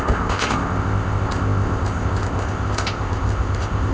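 Tarot cards being shuffled by hand and laid on a table: scattered light clicks and taps of card stock, over a steady low hum.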